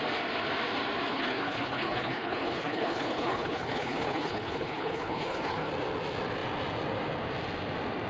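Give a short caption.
Twin-engine F/A-18 Hornet jets flying a low two-ship formation pass. Their turbofans make a loud, continuous jet noise with a sweeping, phasing tone that shifts as the aircraft fly by.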